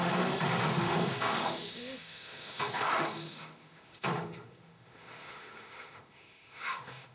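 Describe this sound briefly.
Rattlesnake rattling in stretches of steady buzzing, with muffled voices in between.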